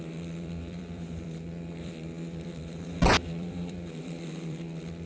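Japanese giant hornets caught on an adhesive trap sheet, buzzing their wings in a steady drone as they struggle. About three seconds in there is one short, sharp knock, the loudest sound.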